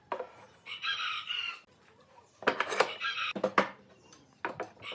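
Sharp wooden knocks and clatter as pine boards are handled and set down on a workbench. A rooster crows twice, about a second in and again at the very end.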